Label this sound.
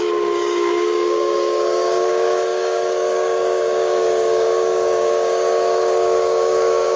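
steam whistle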